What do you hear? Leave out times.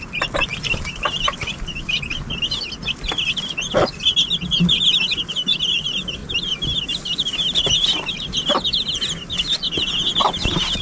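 A brood of chicks peeping constantly in a dense, high-pitched chatter around their mother hen, broken by a few short sharp knocks.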